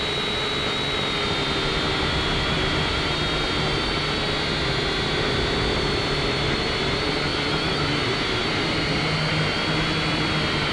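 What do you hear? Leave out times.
Swann QuadForce quadcopter's electric motors and propellers whining, heard close up through the drone's own camera microphone.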